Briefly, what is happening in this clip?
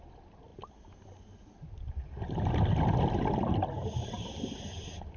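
Scuba diver breathing through a regulator underwater.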